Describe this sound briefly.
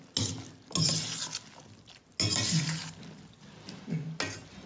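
A steel spoon stirring and scraping rice around a stainless steel bowl, in a few separate strokes.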